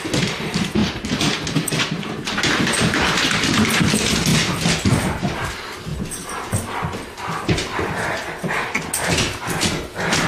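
New Guinea Singing Dog moving about restlessly, its claws clicking and scuffling on a hard floor in a quick, irregular patter.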